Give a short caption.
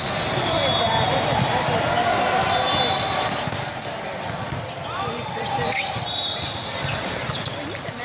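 Indoor volleyball rally: the ball being hit, with short high sneaker squeaks on the court, over a steady babble of many voices echoing in a large hall.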